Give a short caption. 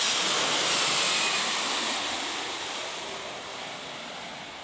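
Twin-engine jet airliner on final approach.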